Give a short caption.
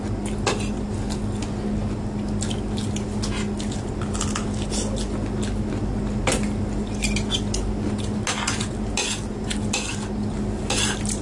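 Metal spoon and fork clinking and scraping against a ceramic plate while eating, in scattered, irregular clicks. A faint steady low hum runs underneath.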